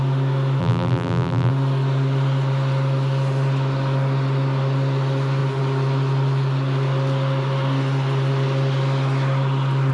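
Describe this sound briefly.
Battery-powered walk-behind lawn mower running and cutting grass: a steady electric hum from the motor and spinning blade over a constant hiss.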